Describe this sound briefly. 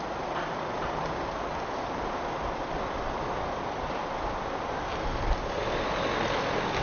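A red Peugeot Partner van's engine as it drives out of the yard.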